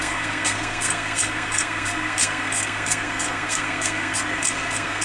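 Kenwood transceiver receiving no signal in FM: a steady hiss with a low hum underneath as it is tuned across the 70 cm band. Soft ticks come about three a second from the tuning knob being turned.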